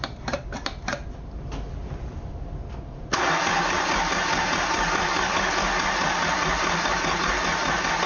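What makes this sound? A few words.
engine starter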